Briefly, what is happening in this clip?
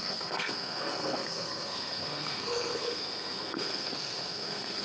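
Steady, high-pitched insect chorus droning without a break.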